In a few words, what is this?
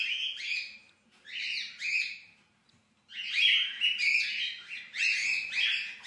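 cockatiel chick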